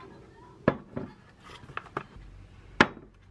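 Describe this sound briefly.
Glassware and ice being handled.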